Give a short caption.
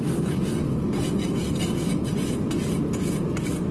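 Farrier's hoof rasp filing a horse's hoof wall in quick, repeated back-and-forth strokes.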